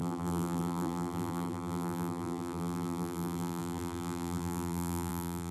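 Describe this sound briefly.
Diesel tractor engine running steadily under load as the cage-wheeled tractor churns through flooded paddy mud, with a wash of water and mud splashing.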